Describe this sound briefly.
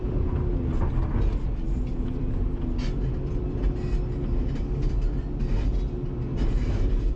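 Volvo 235EL excavator running under load, heard from inside the cab: a steady engine and hydraulic drone whose pitch shifts slightly as the boom and bucket work. Now and then stone and crushed rock clatter in and off the bucket.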